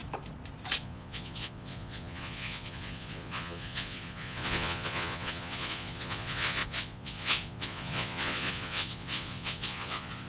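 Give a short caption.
Baking parchment paper rustling and crinkling in many short, faint strokes as it is snipped with scissors, creased flat and pressed into a metal loaf tin as a liner.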